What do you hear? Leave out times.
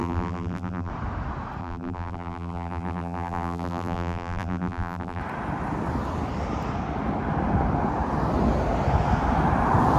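Street traffic.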